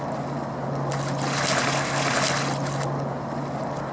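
Pool water splashing and sloshing around a floating bodyboard as dogs scramble on it, with a burst of splashes about two seconds in. A steady low hum runs underneath.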